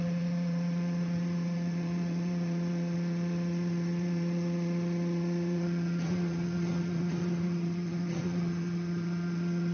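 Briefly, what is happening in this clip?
Hydraulic power unit of a 1200-ton four-column hydraulic press running with a loud, steady hum as the slide moves slowly down.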